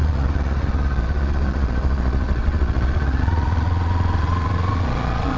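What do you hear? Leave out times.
Kawasaki Ninja 250R parallel-twin engine running while under way.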